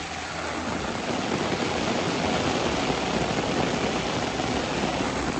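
Heavy downpour: a steady hiss of rain falling on pavement and lawns, growing a little louder about a second in.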